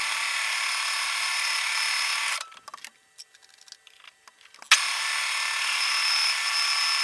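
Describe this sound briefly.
Metal lathe cutting a welded chromoly steel peg, first turning it with a carbide insert tool and later drilling it with a twist drill. The cutting noise is steady.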